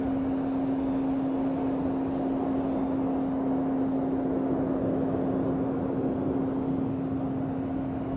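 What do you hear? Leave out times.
Boeing 777 airliner's twin jet engines at takeoff power as it lifts off and climbs away.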